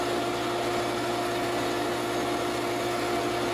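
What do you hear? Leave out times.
Small benchtop metal lathe running with a steady whine from its motor and drive while the cutting tool takes light cuts from the spinning workpiece held in the three-jaw chuck.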